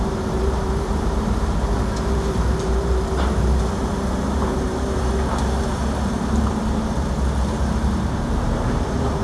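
Diesel construction machinery running steadily as an excavator digs and swings its boom, with a bulldozer running close by: a continuous engine drone with a deep rumble and a steady hum, and a few faint clanks.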